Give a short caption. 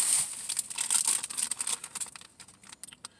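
Thin plastic shopping bag rustling and crinkling as an item is pulled out of it.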